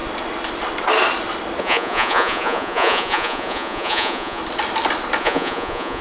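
A kitten's claws scratching and catching on a sisal-rope scratching post, with irregular scrapes and taps. The loudest scrape comes about a second in, then smaller scattered ticks.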